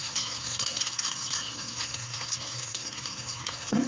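Sliced onion and garlic sizzling and crackling in hot cooking oil in a wok, with a sharp clink at the start as the garlic is pushed off a ceramic saucer with tongs. A brief low sound near the end.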